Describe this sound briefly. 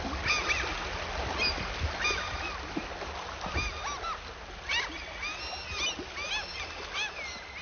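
Flock of waterbirds calling, many short repeated calls overlapping one another, over a steady low rumble.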